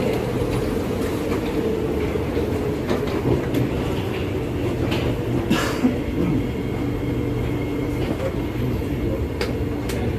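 Singapore MRT train carriage at the platform, its doors open: a steady low hum and rumble, with a few clicks and knocks and one brief louder noise about five and a half seconds in.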